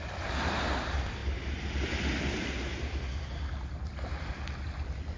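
Small waves washing against shoreline rocks, swelling twice in the first half, over a steady low rumble of wind on the microphone.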